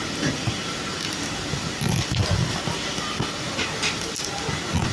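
Aari hook needle piercing and pulling thread through stretched fabric while chain-stitching: faint scattered taps and soft thuds, with a cluster about two seconds in and another near the end.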